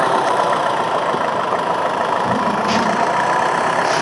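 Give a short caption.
Off-road vehicle engines running steadily at idle.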